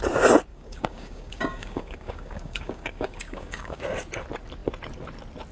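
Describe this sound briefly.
Close-miked slurping and chewing of enoki mushrooms and noodles from spicy broth, with many wet mouth clicks and smacks.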